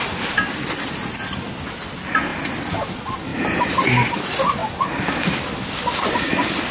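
Steel bowls being handled, with soft scattered clinks, and a few faint short calls in the background.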